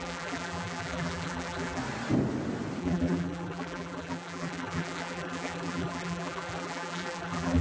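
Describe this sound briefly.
Heavy rain pouring steadily.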